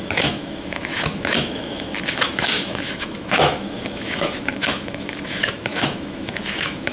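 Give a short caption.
Stack of glossy baseball trading cards handled and flipped through, one card slid off the stack after another.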